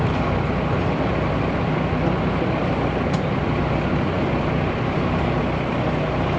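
Steady rumble of idling emergency-vehicle engines, with one light click a little past halfway.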